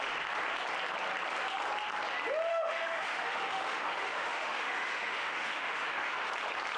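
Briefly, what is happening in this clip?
Audience applauding steadily through a curtain call.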